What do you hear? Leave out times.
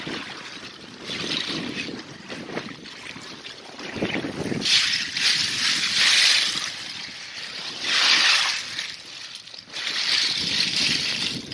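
Footsteps in boots crunching through rotten candle ice, each step shattering the sheet into loose needles of ice.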